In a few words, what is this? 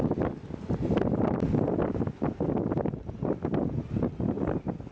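speech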